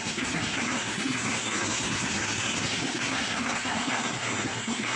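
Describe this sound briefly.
Freight train of open gondola wagons passing fast and close: steel wheels clattering over the rail joints with a steady rumble.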